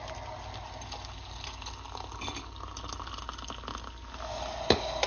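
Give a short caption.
Hot water poured into a ceramic mug of coffee and sugar.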